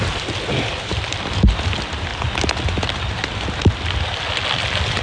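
Steady rain falling, with a few sharp knocks; the two loudest come just under one and a half seconds in and about three and a half seconds in.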